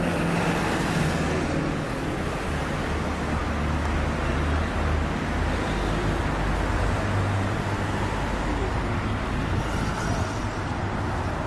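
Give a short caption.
Steady road traffic noise of cars passing on an urban street, a continuous even rumble and hiss.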